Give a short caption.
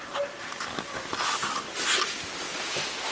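Soft rustling and scuffling of British kittens playing on a fabric bedspread.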